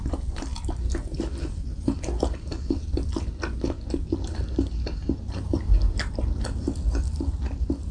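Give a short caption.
Close-miked eating of barbecued pork ribs: wet chewing and biting with irregular sharp mouth clicks and smacks, a few louder than the rest, and meat being torn from the bone by hand. A low steady hum sits underneath.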